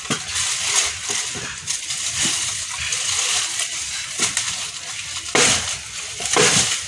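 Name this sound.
digging tool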